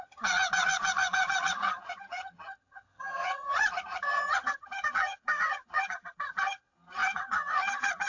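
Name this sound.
geese and shotguns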